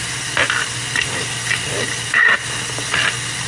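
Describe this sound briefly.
Kitchen knife chopping a green bell pepper on a plastic cutting board: irregular sharp taps of the blade hitting the board.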